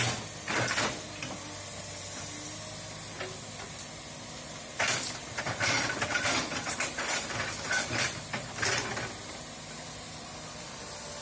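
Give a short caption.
Komatsu hydraulic crawler excavator's diesel engine running steadily while the bucket pushes through brush and small trees, with repeated sudden loud cracks and crashes of wood snapping and falling.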